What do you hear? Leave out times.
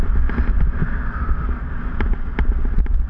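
Mountain bike rolling fast over a rough dirt trail, heard through a handlebar-mounted camera: dense rattling and knocking from the bumps over a steady low rumble.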